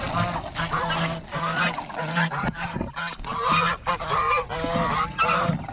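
Noisy geese honking over and over, one call after another without a break, over water from a garden hose splashing onto a plastic poultry waterer.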